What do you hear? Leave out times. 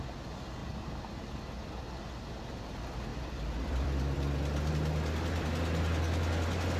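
Vehicle engine running while driving up a rough dirt track, with steady tyre and wind noise.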